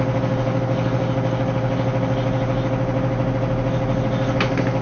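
Steady background hum and hiss with a thin steady tone running through it. A few faint ticks come near the end.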